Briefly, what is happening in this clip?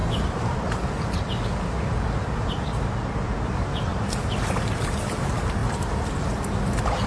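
Steady low rumble with a few small splashes and clicks as hands grope among stones in shallow creek water.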